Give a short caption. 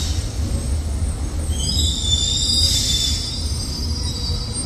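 Berlin U-Bahn small-profile HK06 train's wheels squealing on the curving track as it runs into the station.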